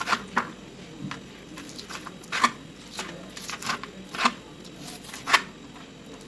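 Kitchen knife cutting through crisp deep-fried chicken pieces, the blade knocking on a plastic cutting board in about nine short, sharp, irregular cuts.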